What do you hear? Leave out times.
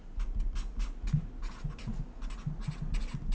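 Pen writing on a sticky note.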